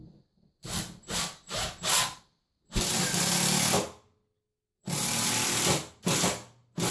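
Cordless Milwaukee drill/driver driving screws up through the bottom of a wall cabinet. It runs in short blips a few times, then in two longer runs of about a second each, then in two more short blips near the end.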